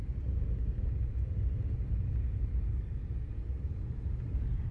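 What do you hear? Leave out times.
Steady low rumble of a car driving at town speed, heard from inside the cabin: tyre and engine noise with no sudden events.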